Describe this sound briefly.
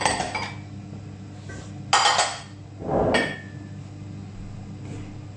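Pots and pans clinking.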